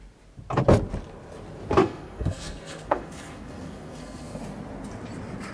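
Driver's door of a 2009 Mazda MX-5 NC opening with a loud clunk about a second in, then two more knocks and shuffling as the driver climbs out.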